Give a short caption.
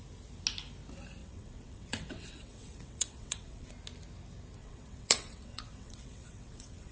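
Sparse light clicks and taps from small kitchen containers and utensils being handled on a stone counter.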